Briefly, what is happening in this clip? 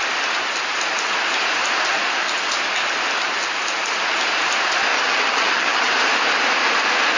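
Steady rain falling and pattering on wet ground and surfaces, with scattered single drops ticking.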